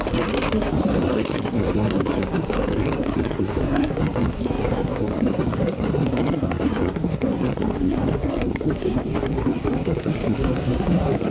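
ATV (quad bike) engine running steadily while it is ridden over sand, with wind buffeting the microphone.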